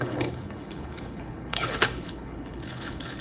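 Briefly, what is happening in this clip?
Unboxing: packaging and small accessories being handled.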